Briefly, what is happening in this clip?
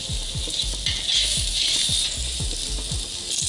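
Steaks searing on grill grates over hot charcoal, sizzling with a steady hiss and constant crackle.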